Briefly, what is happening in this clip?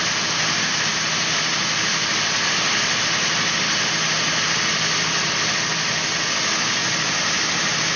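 John Deere 8270R tractor running steadily at the grain cart auger while shelled corn pours into a Richiger grain bagger's hopper, making a constant rushing hiss over the engine hum.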